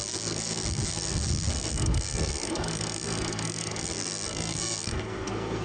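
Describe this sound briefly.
Fishing reel clicking and ratcheting as a hooked chinook salmon is reeled in, over the steady low hum of the boat's motor.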